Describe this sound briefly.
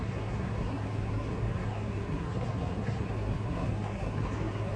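Fire trucks' diesel engines idling, a steady low rumble.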